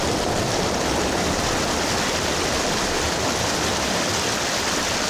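Fast stream water rushing over rocks in whitewater rapids, a steady hiss and rumble.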